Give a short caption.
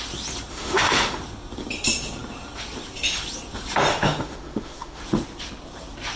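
Scattered soft knocks and rustles of a baby crawling over vinyl-covered foam play mats, its hands and knees bumping and sliding on them.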